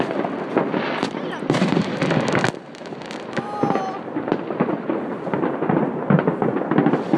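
New Year fireworks going off all around, near and far: a dense, continuous crackle of bangs and pops, some sharp and loud, others distant. A brief gliding whistle sounds about three and a half seconds in.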